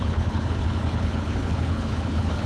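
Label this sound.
tractor engine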